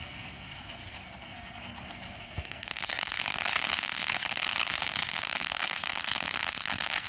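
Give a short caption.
Ground fountain firework spraying sparks: a single pop early on.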